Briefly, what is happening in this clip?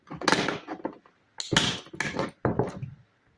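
Studded Puma Ultra football cleats stamping down on a toy school bus on a wooden floor: irregular clusters of knocks and thuds.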